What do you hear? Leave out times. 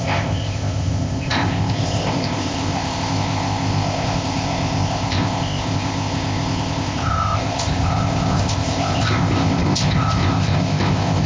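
Caterpillar 345GC hydraulic excavator's diesel engine running steadily as the machine swings and digs, with a few sharp knocks.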